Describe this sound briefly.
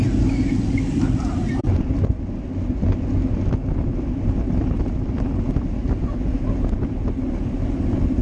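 Wind buffeting the microphone of a bike-mounted GoPro Hero Session at road-race speed, with a steady rumble of tyres on asphalt.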